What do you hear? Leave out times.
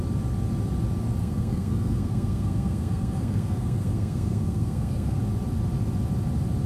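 Boeing 777-300ER cabin noise in the climb: the loud, steady rumble of airflow and its GE90-115B engines, with a faint steady engine whine.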